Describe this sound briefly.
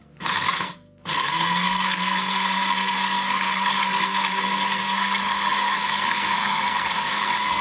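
Tiger blender's mill jar grinding dried shiitake mushrooms into powder: three short pulses.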